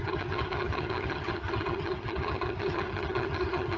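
Yamaha Mio Sporty scooter's single-cylinder engine idling steadily, with an even, rapid low beat.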